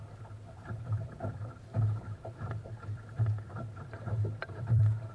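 Water lapping and gurgling against a small sailing dinghy's hull, in uneven low pulses with light knocks and ticks and one louder thump just after four and a half seconds in.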